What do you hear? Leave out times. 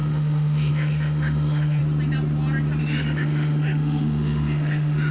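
Ride boat's motor running with a steady low hum as the boat moves along. Short high warbling, chirping calls sound over it now and then.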